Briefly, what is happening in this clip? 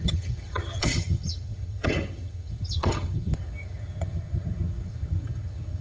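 Knives chopping goat meat on a wooden stump block and cutting board.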